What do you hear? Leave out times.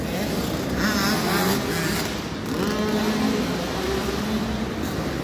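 Small youth dirt bike engines revving, their pitch rising and falling as the riders work the throttle around the track.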